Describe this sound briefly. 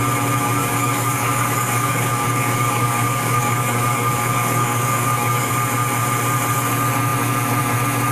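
Logan 2955V variable-speed metal lathe running under power, turning a metal bar as the carriage feeds the cutting tool along it: a steady motor and drive hum with a constant high whine.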